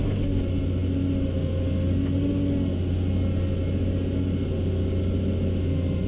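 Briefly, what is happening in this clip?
Cat 324D long-reach excavator's C7 six-cylinder diesel running steadily under working load, heard from inside the cab. A steady low engine hum, with a higher whine that comes and goes as the hydraulics work the boom and swing.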